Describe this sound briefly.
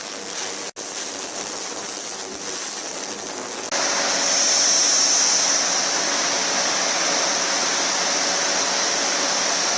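Multi-tank ultrasonic cleaning machine running.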